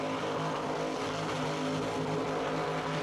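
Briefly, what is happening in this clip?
Pickup truck engines held at high revs during burnouts, the rear tires spinning and smoking.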